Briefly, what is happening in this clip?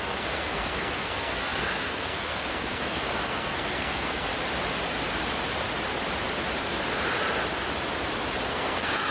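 Steady rush of running water: an even, pitchless noise that holds at one level.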